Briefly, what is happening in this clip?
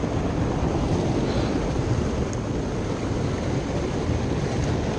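River rapids rushing steadily, a constant whitewater noise.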